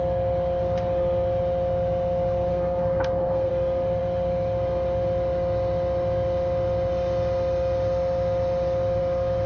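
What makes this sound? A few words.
chainsaw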